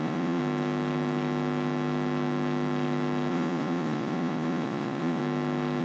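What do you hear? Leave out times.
Steady electrical mains hum with many evenly spaced overtones, unchanging throughout.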